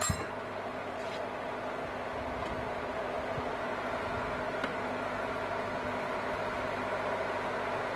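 Steady motor hum from an electric chainsaw mill, an even drone that does not change. Just after the start there is one sharp metallic clank, and a faint click comes about four and a half seconds in.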